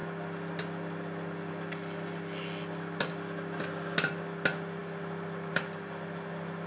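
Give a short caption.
Microwave oven running with a steady hum while popcorn kernels pop inside. The pops are sharp and irregular, coming singly or in quick clusters.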